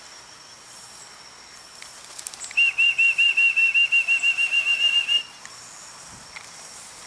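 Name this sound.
whistle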